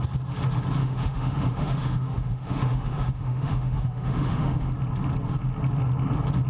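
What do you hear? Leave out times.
Strong wind buffeting the microphone of a cyclist riding in 40+ mph winds: loud and steady, strongest low down.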